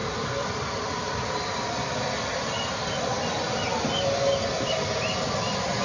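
Rebuilt Bulleid West Country class steam locomotive 34028 Eddystone running into the station with its train: a steady rumble of the engine and coaches and a hiss of steam. A few short high squeaks come in about halfway through.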